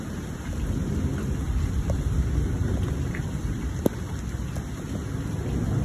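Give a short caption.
Steady rain falling.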